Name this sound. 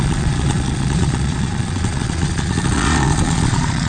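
ATV engine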